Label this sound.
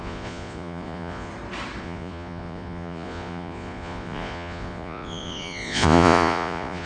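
thud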